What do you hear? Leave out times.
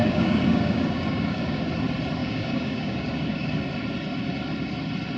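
LDH1250 diesel-hydraulic shunting locomotive passing close by.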